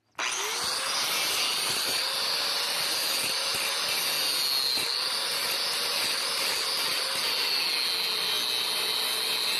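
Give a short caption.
Angle grinder grinding a steel exhaust-pipe flange.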